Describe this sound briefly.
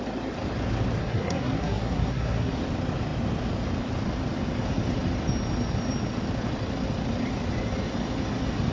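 Emirates Boeing 777's jet engines heard from beside the runway.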